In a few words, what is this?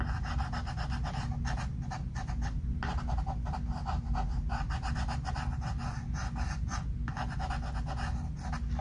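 chalk pencil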